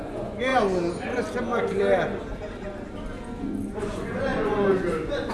(binaural) standing near a bar where Monte toboggan sled drivers hang out while waiting for customers or taking a break. a bit later into the recording moving towards the place where the ride starts. a few tourist decide to take a ride.